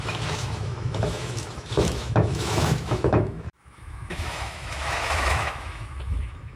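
Fresh spinach leaves rustling and crunching as they are handled and dropped by hand into an aluminium pot, with a few sharp clicks in the middle. The sound cuts out for an instant about three and a half seconds in.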